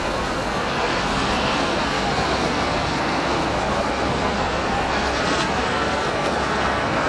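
Automatic car wash machinery running with a steady, loud rushing noise as a van drives out of the wash bay.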